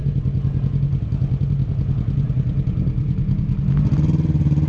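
Side-by-side UTV engine running steadily close by, getting louder about four seconds in as it picks up revs.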